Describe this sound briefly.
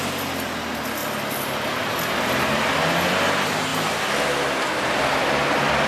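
Town road traffic: a motor vehicle drives past.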